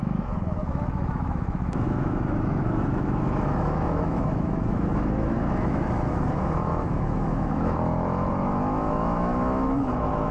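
TVS Apache RR 310's single-cylinder engine pulling under hard acceleration, its note climbing steadily in pitch from a few seconds in, over constant wind rush.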